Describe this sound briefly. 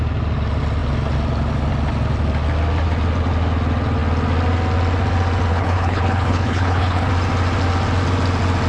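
International 1256 tractor's diesel engine running steadily at an even speed, with a strong low hum.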